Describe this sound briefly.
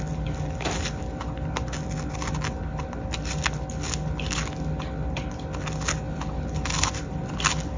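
Long-haired dachshund biting and chewing a whole capelin held out by hand: a run of irregular crisp crunches and wet chewing. A faint steady hum runs underneath.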